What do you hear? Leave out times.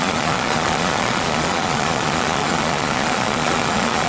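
Helicopter in flight heard from inside the cabin: loud, steady engine and rotor noise with a constant high tone running through it.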